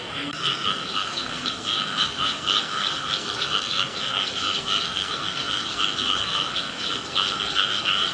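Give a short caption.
A chorus of many frogs calling together in dense, rapid pulsing croaks.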